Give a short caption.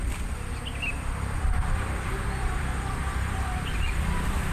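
Outdoor pond-side ambience: wind rumbling on the microphone.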